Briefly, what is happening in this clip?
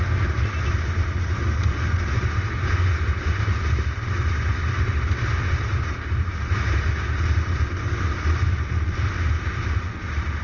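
Motorcycle engine running steadily while riding, heard from a camera mounted on the bike.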